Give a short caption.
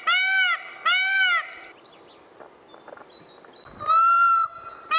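Male Indian peafowl (peacock) calling in repeated bouts: each bout opens with a longer note.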